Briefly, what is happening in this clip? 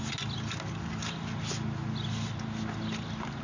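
A shovel digging into a soil pile and tipping loads into a wheelbarrow: repeated gritty scrapes of the blade into the dirt, mixed with light metallic clinks and knocks from the shovel and its metal support bar.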